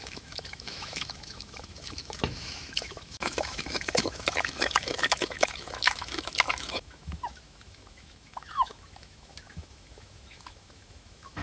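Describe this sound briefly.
Pigs rooting in wet mud.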